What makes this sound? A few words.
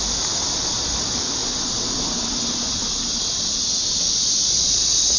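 insects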